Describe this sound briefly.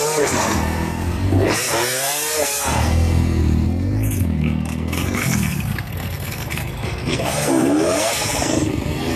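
KTM two-stroke dirt bike engine revving up and down over and over under hard load as it climbs a steep, muddy slope, dropping off briefly a couple of times.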